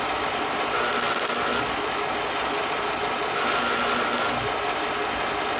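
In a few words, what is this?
welding arc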